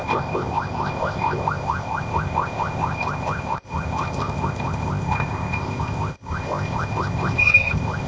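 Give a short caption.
Police car siren in a fast yelp.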